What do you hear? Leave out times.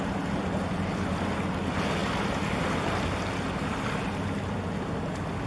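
Container ship passing close by.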